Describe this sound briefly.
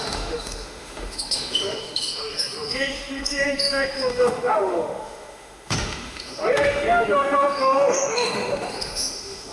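Basketball game in an echoing sports hall: the ball bouncing repeatedly on the hardwood court amid players' calls and shouts.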